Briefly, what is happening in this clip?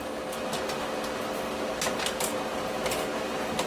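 An electrical cable and its plug being handled and laid across a steel table top, giving a few light scattered clicks and taps. A steady background hum runs underneath.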